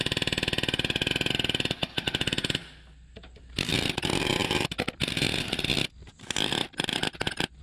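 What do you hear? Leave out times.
Palm nailer hammering rapidly against a rust-seized PTO shaft's telescoping tube, which has been heated with a torch, to vibrate the stuck sections free.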